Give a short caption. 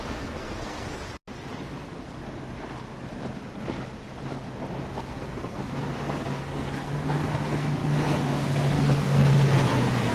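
Outboard-powered center-console boats running at speed past close by: engine drone over the rush of hull spray and wake.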